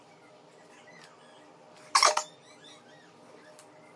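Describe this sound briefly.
Many faint, high, short chirping squeaks over a steady low hum.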